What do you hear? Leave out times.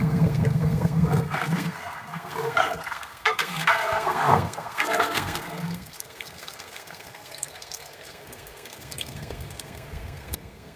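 A large metal pot of beef paya curry boiling hard, bubbling and steaming.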